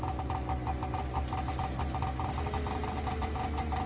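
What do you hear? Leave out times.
1992 Arctic Cat Lynx 300 snowmobile's two-stroke engine idling steadily.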